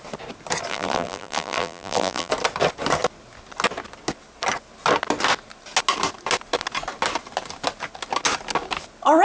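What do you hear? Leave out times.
Makeup compacts and palettes clacking against one another and against a clear acrylic drawer as they are set back in, a long run of irregular sharp clicks and knocks, some in quick clusters.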